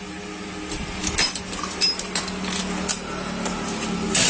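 Scattered metal clicks and clinks of a hand wrench working out a 10 mm bolt on a Hero HF Deluxe engine's gearshift mechanism, over a steady low hum. A louder rough scrape of metal comes near the end.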